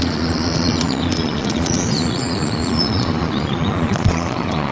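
Steady outdoor background noise with small birds chirping high above it, and a single dull thump about four seconds in.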